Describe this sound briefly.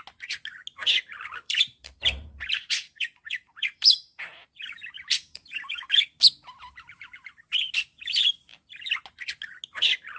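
Budgerigars chattering and warbling: an unbroken run of quick chirps, clicks and squeaky notes.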